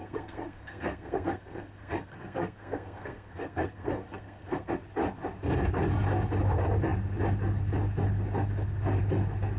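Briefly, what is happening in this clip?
Asko Pro 9 kg front-loading washing machine in its wash cycle: the drum tumbling wet laundry with irregular soft knocks and swishes over a faint low hum.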